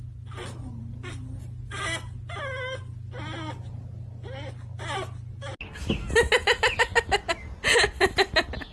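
Pug puppy whining and whimpering in short, wavering cries over a steady low hum. After a cut about five and a half seconds in, the hum stops and a quick run of loud, rapidly repeated calls follows.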